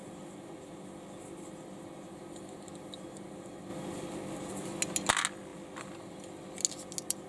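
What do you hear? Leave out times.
Plastic LEGO bricks clicking and clattering as they are handled and pressed together: scattered sharp clicks.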